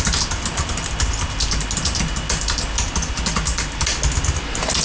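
Typing on a computer keyboard: a quick, irregular run of key clicks, with a couple of louder clicks near the end.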